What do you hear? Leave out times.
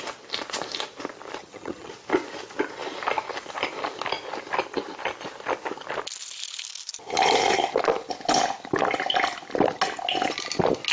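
Close-miked mouth sounds of a person eating a McDonald's bulgogi burger: steady wet chewing clicks.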